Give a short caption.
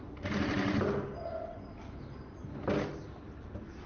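Industrial sewing machine stitching in four short runs.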